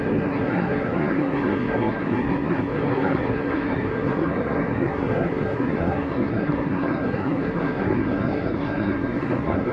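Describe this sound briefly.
Steady road and tyre noise of a 2020 Hyundai Tucson cruising on the interstate, an even rumble with a faint steady high whine and no changes.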